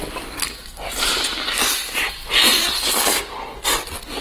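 Close-miked biting and chewing of a large spicy roast leg of meat: wet tearing bites and smacking chews in irregular bursts, the longest a little past halfway.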